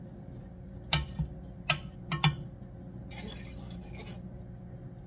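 Utensil tapping and scraping against an opened tomato paste can, knocking the thick paste out into a pot: about five sharp taps in quick succession, then a softer scraping.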